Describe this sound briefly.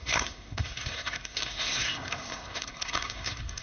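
Clear plastic polybag crinkling and rustling as it is slit open and pulled off a plastic model kit sprue.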